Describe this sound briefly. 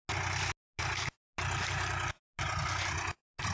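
SAME 603 tractor's 60 hp diesel engine running while the tractor works a tine cultivator.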